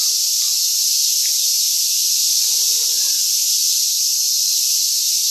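A steady, loud, high-pitched chorus of cicadas.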